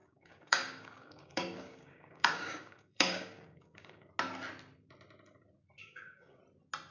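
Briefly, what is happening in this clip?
Steel lid and spoon clanking against a steel kadai of chole as it is uncovered and stirred: about seven sharp metal clanks, each ringing briefly, with softer scraping between them.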